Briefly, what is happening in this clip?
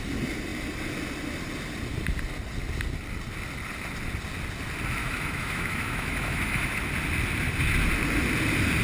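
Steady rushing scrape of sliding on groomed snow while riding downhill, swelling louder several times as the edges bite into turns, with wind noise on the microphone.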